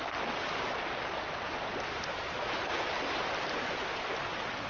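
Steady soft wash of small sea waves on the shore, an even hiss without a beat.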